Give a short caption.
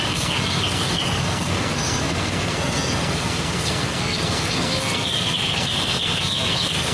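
Songbirds singing: long runs of quick chirping notes over a steady low background hum.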